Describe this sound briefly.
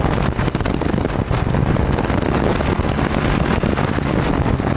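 Yamaha YZF-R125's single-cylinder four-stroke engine running while the bike is ridden, with heavy wind noise buffeting the onboard camera's microphone. The engine note shifts up and down in pitch as the road speed changes.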